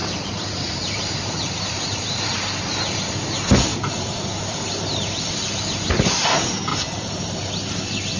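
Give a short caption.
Fiber laser cutting machine cutting sheet metal: a steady hiss of assist gas blowing from the cutting nozzle, swelling and easing as the head moves from cut to cut, with a few sharp clicks.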